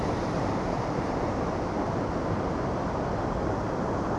Neckarwestheim, Deutschland - LEHAR
Frachtschiff LEHAR auf dem Neckar - Talwärts
PCM-D50